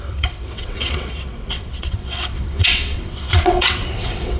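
Plastic trim ring being pried off a Polk Reserve R200 speaker's bass driver with a kitchen utensil: scattered light clicks and scrapes, a sharp click about two and a half seconds in, and a louder crack near the end.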